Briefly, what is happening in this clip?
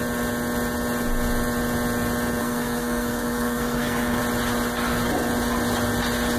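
Steady electrical mains hum, with a few brief soft taps and knocks scattered through it.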